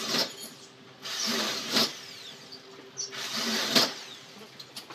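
Cordless drill driving screws into the door's edge in three short runs of about a second each, each ending in a sharp click.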